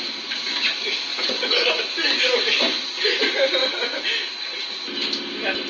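Men laughing while several people walk on a heavy-duty Noramco treadmill, with irregular knocks and clicks from feet on the belt and deck. A steady low hum comes in about four and a half seconds in.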